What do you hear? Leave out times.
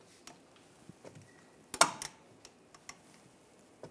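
Torque wrench ratcheting in short strokes as the rear wheel hub assembly's mounting bolts are tightened to 77 ft-lb: irregular sharp metal clicks, with a few louder single clicks spread through.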